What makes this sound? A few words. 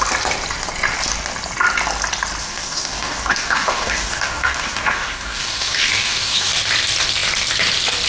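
frying chicken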